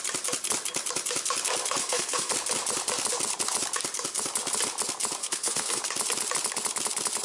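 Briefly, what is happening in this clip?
High-pressure-air paintball marker fired in a fast, unbroken string of shots.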